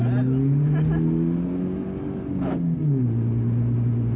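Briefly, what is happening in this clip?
BMW 318 engine heard from inside the cabin, revving up and falling back again and again as the throttle is applied and lifted.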